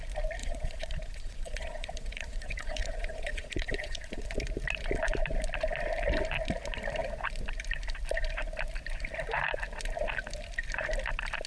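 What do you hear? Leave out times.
Underwater ambience recorded with the camera submerged: a muffled wash of moving water with many scattered sharp clicks and crackles.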